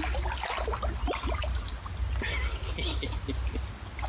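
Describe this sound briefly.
Water splashing and sloshing in short, irregular bursts as a hooked carp fights at the surface close to the bank, being played toward a landing net.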